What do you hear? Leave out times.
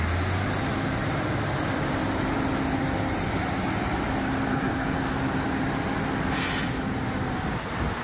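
Mercedes-Benz 4031 dump truck's diesel engine running while the tipper body is raised hydraulically.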